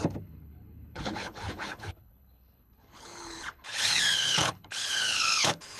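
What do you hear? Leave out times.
DeWalt cordless driver driving screws into wooden fence rails, in several short bursts of motor whine that rise and fall in pitch.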